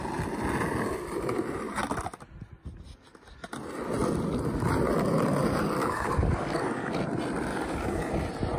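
Skateboard wheels rolling over rough asphalt: a steady gritty rumble that drops away briefly about two and a half seconds in, with a few sharp knocks later on.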